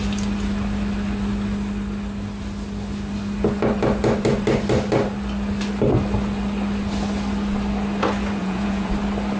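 A cooking spatula knocked about eight times in quick succession against a nonstick saucepan, then a glass lid set down on the pot with a louder clack, over a steady low hum.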